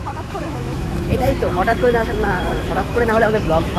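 People talking over a steady low rumble of traffic and crowd noise.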